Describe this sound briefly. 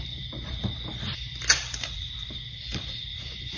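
Cardboard stencil being handled and pressed against a car's front bumper: quiet taps, scrapes and rustles of cardboard and masking tape.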